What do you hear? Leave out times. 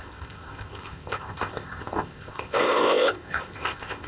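A small dog eating prawns from a ceramic bowl of broth, with a quick run of wet chewing and lapping clicks against the bowl.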